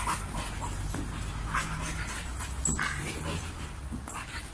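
Sprocker spaniel panting faintly in short breaths while it chases bubbles, with a single sharp click about three seconds in.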